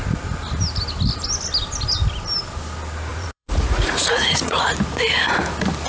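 A small bird chirping a quick run of short, high, sliding notes, then, after an abrupt cut, close whispering with rustling and handling noise.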